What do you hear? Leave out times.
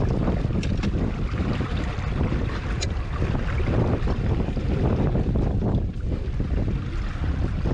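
Wind buffeting the microphone over the rush and slap of water along the hull of a small wooden sailing dinghy under way, with a few light clicks.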